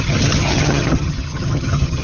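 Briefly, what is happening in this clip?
Mountain bike descending rough dirt and rock trail: wind buffeting the microphone and tyres rolling over the ground, with constant irregular rattles and knocks from the bike as it rides over rocks and roots.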